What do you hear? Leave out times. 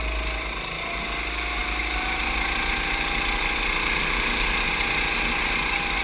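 Racing kart engine heard onboard at speed, its note rising and falling as the kart brakes and accelerates through corners, with wind rumbling on the microphone.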